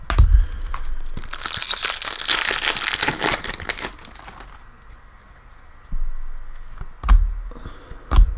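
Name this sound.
card pack wrapper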